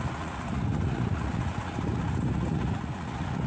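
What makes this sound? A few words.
truck engine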